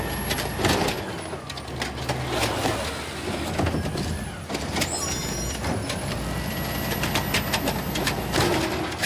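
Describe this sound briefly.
Automated side-loading garbage truck working its grabber arm: the engine revs up and down to drive the hydraulics, with a hydraulic whine that rises and falls in pitch as the arm lifts and lowers the cart. Sharp bangs come from the cart knocking against the arm and hopper, and air hisses from the truck now and then.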